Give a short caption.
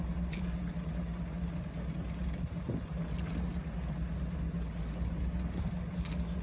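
Boat engine running steadily, a constant low hum.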